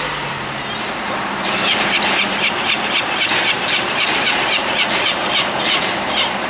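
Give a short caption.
Heavy-haulage lorry's engine running steadily as it moves slowly under load.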